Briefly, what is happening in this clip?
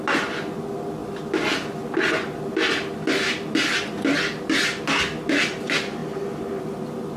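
White plastic spoon tapping and scraping against a plastic mixing bowl as cooked elbow macaroni is scooped out into a larger bowl.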